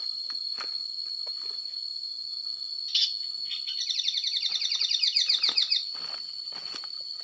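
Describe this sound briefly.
Asian paradise flycatcher calls played from an MP3 lure to draw the bird to bird-lime sticks.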